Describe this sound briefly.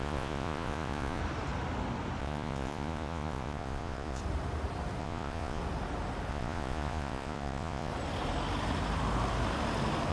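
Street traffic noise, a steady hum of passing cars.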